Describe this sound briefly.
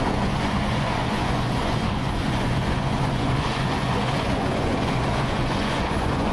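Eurocopter AS350 Écureuil helicopters running close by, a loud steady rotor and turbine sound.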